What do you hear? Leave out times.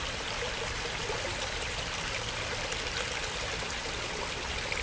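Steady running, trickling water in a rock-lined pond, with a few short sharp ticks scattered through.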